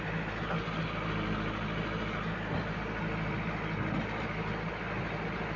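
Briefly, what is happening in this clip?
JCB 3DX backhoe loader's diesel engine running steadily while the backhoe digs and dumps soil.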